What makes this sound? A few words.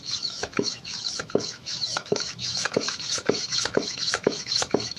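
hand air pump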